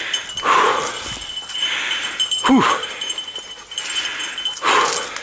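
Heavy panting breaths, with two loud exhalations about half a second in and about four and a half seconds in and fainter ones between them. A breathless "whew" comes about two and a half seconds in, over a thin steady high whine.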